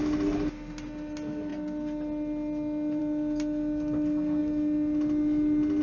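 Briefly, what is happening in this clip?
Paris Métro train's electric traction motors whining steadily as the train moves through a station.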